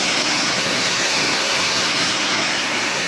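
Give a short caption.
Steady rush of a shallow river running over rocks.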